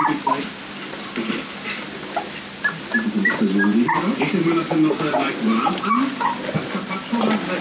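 Three-week-old Italian greyhound puppies whimpering faintly, with short high squeaks scattered through and low wavering grunts in the middle.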